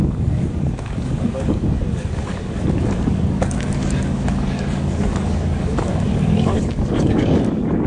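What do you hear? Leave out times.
Wind buffeting the microphone over the steady rumble of an off-road vehicle's engine running, with voices in the background.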